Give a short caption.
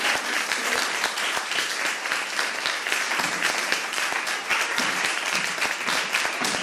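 Audience applauding steadily: dense clapping from many hands that goes on without a break.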